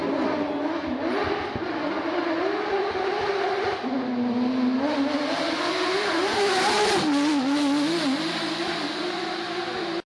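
Porsche 911 GT3 rally car's flat-six engine at full throttle. Its pitch rises and falls with the gear changes and lifts, and it is loudest as the car passes close, about six and a half seconds in. The sound cuts off suddenly just before the end.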